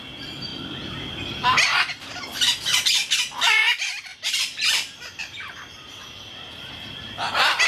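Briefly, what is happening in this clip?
Yellow-crowned amazon parrot calling: a long run of loud calls coming in bursts with short pauses between them.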